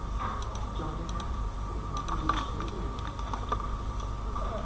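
Scattered computer keyboard keystrokes and mouse clicks, a few irregular taps a second, over a steady background hum.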